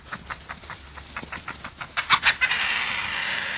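European badgers at the sett, heard as a run of quick clicking clucks that grow louder about two seconds in, followed by a steady rasping sound lasting over a second near the end.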